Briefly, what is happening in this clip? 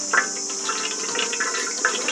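Liquid splashing and trickling as a wet cloth bag is squeezed and wrung by hand, the milky liquid running through a plastic basket into a pot.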